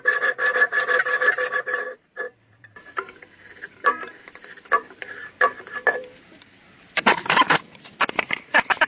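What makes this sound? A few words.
bow drill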